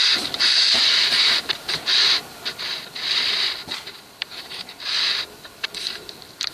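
Irregular rustling in short hissy bursts, with scattered light clicks and one sharper click near the end.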